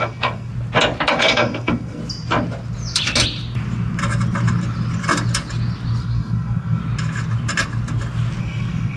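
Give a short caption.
Scattered clicks and knocks of bolts, washers and nuts being fitted by hand through a UTV's plastic cargo-bed panel to mount D-ring tie-down anchors.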